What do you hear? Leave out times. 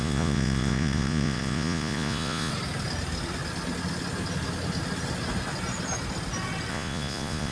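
Truck's diesel engine running on the move, heard from inside the cab along with road noise.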